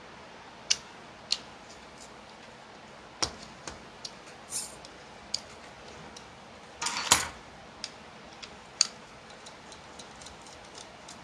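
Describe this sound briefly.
Irregular light clicks and taps of small plastic and metal RC car parts and hand tools being handled, screwed and set down on a cutting mat while a 1/28 RC car chassis is taken apart.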